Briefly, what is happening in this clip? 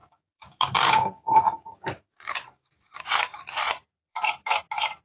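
Plastic and wooden toy cutting-fruit handled up close: quick clicks and knocks of the hard pieces, and a couple of longer rasping tears as velcro-joined halves are pulled and cut apart with a wooden toy knife.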